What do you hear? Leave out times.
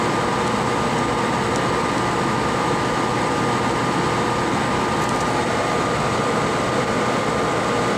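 Steady fan whir with a constant high whine.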